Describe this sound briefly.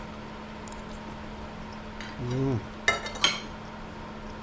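Metal spoon clinking and scraping against a plate while eating.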